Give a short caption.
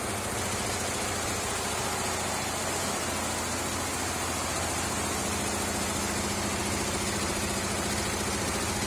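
A 68-head, six-colour multi-head embroidery machine running: a loud, steady, dense mechanical noise from many needle heads stitching together over a low hum.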